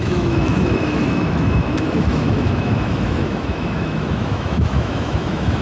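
Road traffic ambience: a steady low rumble of vehicles, with a single brief thump about five seconds in.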